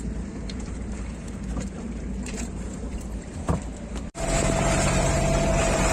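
Sailboat under way: a steady low rumble with wind and water noise. About three-quarters of the way through, a cut brings in a louder, steady engine drone with a constant whine above it.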